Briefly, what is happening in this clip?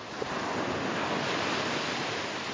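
Ocean surf: waves breaking and washing up the shore, swelling and fading in slow surges.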